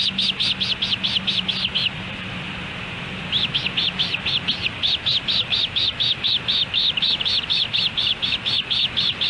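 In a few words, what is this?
osprey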